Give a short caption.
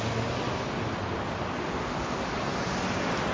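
Steady road traffic noise.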